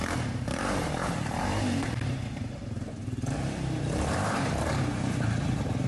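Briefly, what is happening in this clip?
Yamaha Raptor 700 quad's single-cylinder engine revving again and again as the ATV is ridden and slid around, with bursts of throttle rising and falling.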